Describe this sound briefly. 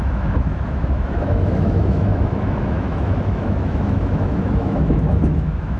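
Field-recording soundscape of a river-valley mill town.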